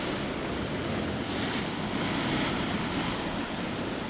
so direct..so strong so blue
Red Sea Governate, Egypt